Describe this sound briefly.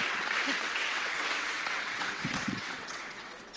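A room-sized audience applauding, with some voices among the clapping.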